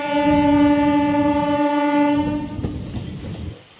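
Train horn sounding one long steady note that cuts off about two and a half seconds in, over the rumble of a moving train.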